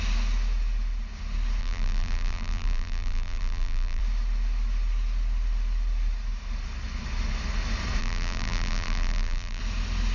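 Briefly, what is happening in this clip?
Light aircraft's propeller engine droning steadily in flight, with heavy wind rush over the microphone.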